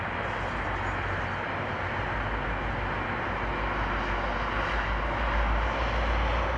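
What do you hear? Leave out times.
FrontRunner diesel push-pull commuter train running past on the near track: a steady low engine drone over the rumble of the train.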